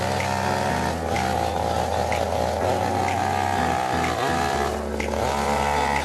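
Stihl two-stroke chainsaw running and cutting into a large wooden log, its engine note shifting up and down as the bar loads in the cut.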